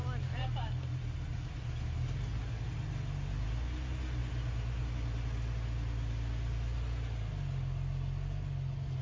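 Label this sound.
dune buggy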